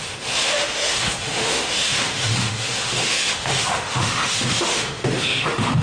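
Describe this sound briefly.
Pointed steel trowel scraping and smoothing wet cement render on a wall in repeated irregular rasping strokes.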